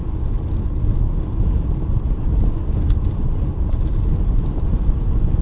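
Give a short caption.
Wind buffeting the microphone of a bicycle-mounted camera riding at about 27 km/h: a steady, low, gusty rumble.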